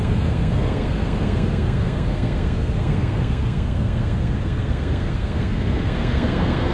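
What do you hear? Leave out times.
KTM 1290 Super Adventure's V-twin engine running steadily at riding speed, mixed with heavy wind rumble on the microphone.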